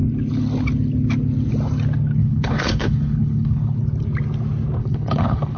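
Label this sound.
splash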